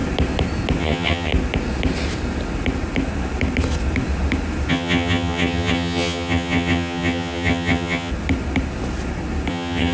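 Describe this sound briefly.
Stylus tip tapping and clicking on a tablet's glass screen during handwriting.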